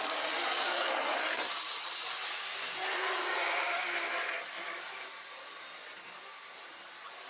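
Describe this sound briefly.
Model train running along the track, heard close up.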